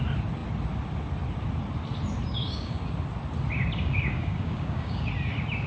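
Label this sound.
bird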